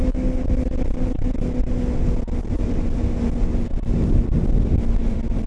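Inline-four engine of a Honda CBR650F with an Akrapovic titanium exhaust, running at a steady pitch while cruising at highway speed, with wind buffeting the helmet microphone.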